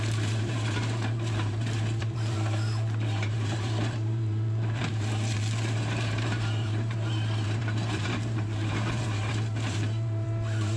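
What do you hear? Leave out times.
Tigercat 855C harvester running heard inside the cab: a steady low engine drone with a fainter higher hum. Over it comes frequent crackling and snapping of branches and wood as the LogMax 7000 head handles, delimbs and saws small hardwood stems.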